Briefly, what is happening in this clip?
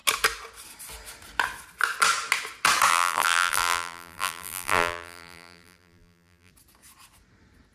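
Handling sounds from a small plastic CO2 monitor while AA batteries are fitted into its battery compartment: a string of sharp plastic clicks, with batteries rattling and scraping into place. The clicks and scrapes come in several bursts.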